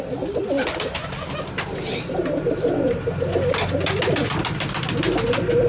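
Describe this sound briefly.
Domestic pigeons cooing over and over.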